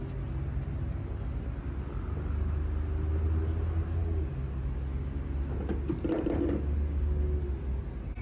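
A steady low mechanical rumble with a pitched hum, like a running motor, with a brief louder clatter about six seconds in.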